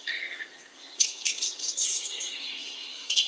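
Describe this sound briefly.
Several songbirds singing at once, with quick overlapping chirps, trills and whistles.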